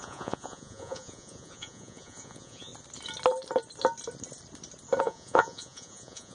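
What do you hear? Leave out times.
A frying pan on a stone-ringed wood fire clanking as it is shifted by its handle: sharp metallic knocks with a short ring, in small groups.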